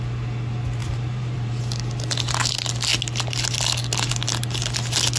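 Foil wrapper of a Topps baseball card pack being crinkled and torn open by hand. The crackling and rustling start about two seconds in, over a steady low hum.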